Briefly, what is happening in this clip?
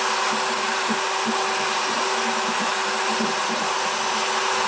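Router on a CNC machine running at a steady high speed, a constant whine with a hiss, as its bit engraves letters into a wooden board.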